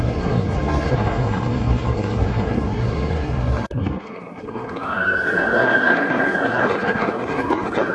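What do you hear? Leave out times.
Roller coaster ride noise: wind rushing over the microphone over the rumble of the moving motorbike-style coaster train.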